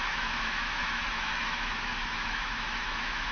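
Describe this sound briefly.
Steady hiss and fizz of burning ammonium dichromate decomposing into chromium oxide ash, slowly dying down.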